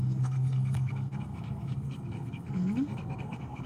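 Rottweiler panting quickly and rhythmically, mouth open and tongue out. A low steady hum runs under the first second, and a short rising note comes near three seconds.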